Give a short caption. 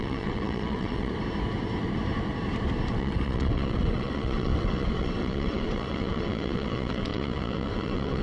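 Heavy diesel construction machinery running steadily, a mobile crane working a lift.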